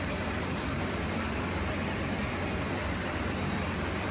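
Bench drill press running with a steady low hum as a 6 mm sintered diamond drill bit grinds through water-cooled glass, over an even hiss like running water.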